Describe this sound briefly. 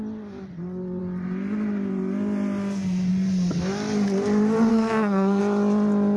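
Rally car engine held at high revs, getting louder as the car approaches and passes close by, the note dipping briefly now and then.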